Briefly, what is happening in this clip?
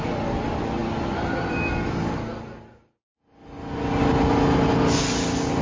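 New York City subway trains running through a station.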